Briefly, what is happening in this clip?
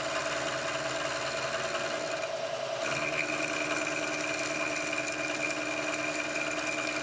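Vertical milling machine running steadily.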